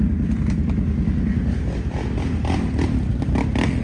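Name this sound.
ATV engine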